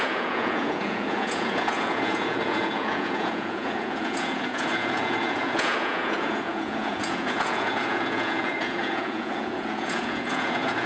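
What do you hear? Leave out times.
Charcoal briquette press running: a steady mechanical clatter with frequent sharp clicks and knocks, a few louder knocks standing out.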